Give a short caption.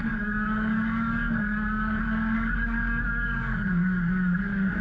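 KZ shifter kart's 125cc single-cylinder two-stroke engine running hard at race speed, heard from on board.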